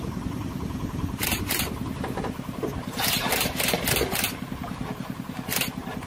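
Camera shutter clicks over a low steady rumble: two clicks about a second in, a quick run of about five between three and four seconds in, and a single one near the end.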